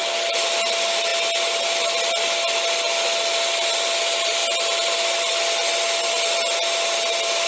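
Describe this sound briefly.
Sandpaper held against an olivewood seam-ripper blank spinning on a wood lathe: a steady rubbing hiss over a steady tone.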